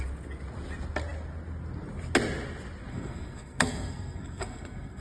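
Folding electric wheelchair's frame clacking and knocking as it is collapsed and tipped on its wheels: three sharp knocks over a few seconds, with fainter clicks between them.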